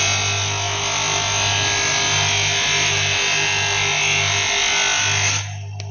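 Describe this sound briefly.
A plastic (CR) spectacle lens held by hand against the spinning wheel of a small bench lens-edging motor: a steady high grinding hiss over the motor's low hum, as the lens edge is ground down to fit the frame.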